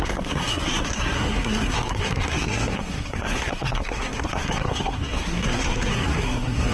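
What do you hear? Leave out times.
Downhill mountain bike rolling fast over a dirt and gravel trail: a continuous rush of wind on the microphone mixed with tyre noise and frequent knocks and rattles from the bike over bumps.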